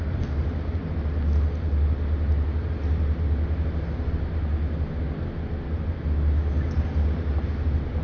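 Steady low rumble with a soft hiss: the ambience of an indoor swimming pool hall.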